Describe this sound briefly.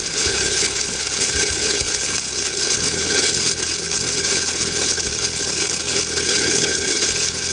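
Shielded metal arc welding with a 1/8-inch E6010 stick electrode at 70 amps DCEP, running the root pass on schedule 40 steel pipe: a steady, crackling arc.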